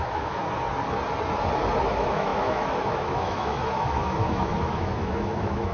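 Steady low background hiss with a faint hum underneath; no distinct event stands out.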